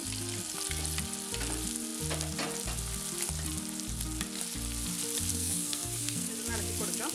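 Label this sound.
frying food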